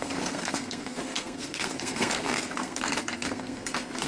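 Plastic crinkling with many small, irregular clicks as fishing tackle is handled.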